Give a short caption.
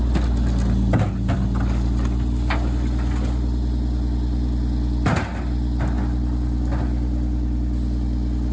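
A 2007 Mack LE garbage truck's diesel engine runs at raised revs as it works the Heil rear-loader packer, with cardboard and recycling knocking and clattering into the hopper.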